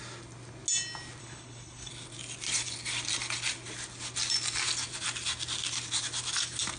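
A kitchen knife scraping and cutting diced watermelon chunks loose from the rind, a run of small scratchy ticks in the second half. About half a second in, a single sharp ringing clink on the stainless steel bowl.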